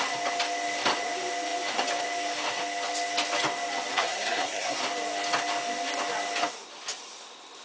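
Hotpoint Aquarius+ WMF740 front-loading washing machine tumbling its load in the main wash: a steady motor whine with irregular knocks from the wet laundry falling in the drum. It cuts off suddenly near the end as the drum stops turning, a pause in the wash action.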